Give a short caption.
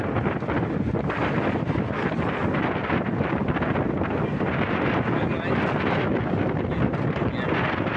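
Steady wind buffeting the microphone of a moving motor scooter, with the scooter's engine and road noise underneath.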